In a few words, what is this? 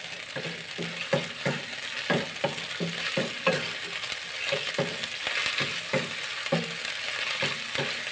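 frying pan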